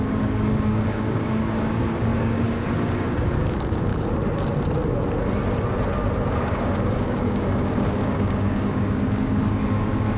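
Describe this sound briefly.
Onboard sound of a first-generation Subaru BRZ's 2.0-litre flat-four engine running hard on a race track, heard inside the cabin. Its pitch climbs and drops again and again as it pulls to high revs and comes off throttle, over steady tyre and road noise.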